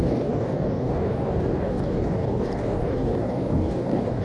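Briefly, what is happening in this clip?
Steady rush of wind and road noise from a motorcycle cruising at highway speed, loud and unbroken, with no distinct engine note standing out.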